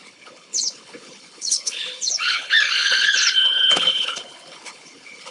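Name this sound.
budgie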